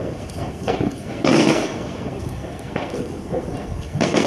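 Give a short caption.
Three sharp bangs with echoing tails.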